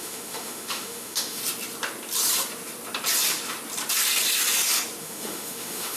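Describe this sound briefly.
Pen scratching on paper and sheets of paper rustling.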